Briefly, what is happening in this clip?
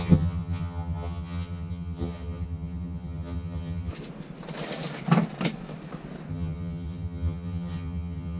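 Plastic car dash trim being handled and pushed into place.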